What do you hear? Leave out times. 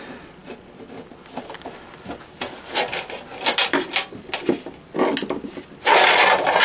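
Hand screwdriver turning out the screws that hold a thin aluminium reflector in a metal wall-pack light housing, with small clicks and metal scrapes.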